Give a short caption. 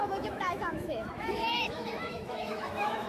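Chatter in a large hall: many people talking over one another.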